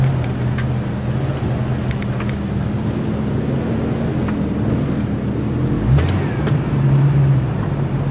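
Jeep Cherokee XJ's engine running at low speed over a rough dirt track, heard from inside the cabin, with scattered clicks and rattles. About six seconds in the engine note rises briefly.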